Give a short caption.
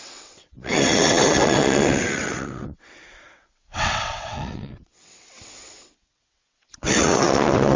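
A man's heavy breathing from the exertion of side-to-side lunges.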